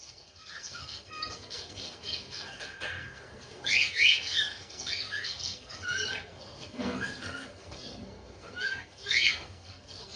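Cockatiel chirping and warbling: runs of short whistled chirps that glide up and down in pitch, the loudest about three and a half seconds in and again near the end.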